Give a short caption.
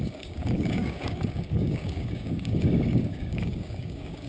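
Mountain bike riding over a rough dirt and grass trail: tyres rumbling on the uneven ground and the bike rattling and knocking over the bumps.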